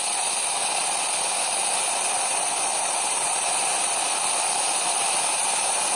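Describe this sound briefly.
Waterjet cutter's 60,000 PSI nozzle firing pure water at full pressure onto a coffee pod and mug.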